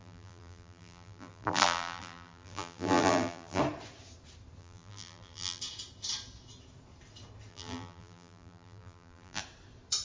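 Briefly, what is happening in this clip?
Scattered metal clinks, taps and knocks of a window grill and its fittings being handled and fixed in place at the window.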